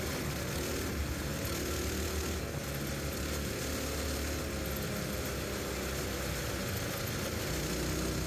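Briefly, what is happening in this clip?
Coleman mini bike's small single-cylinder four-stroke engine running under way at a steady throttle.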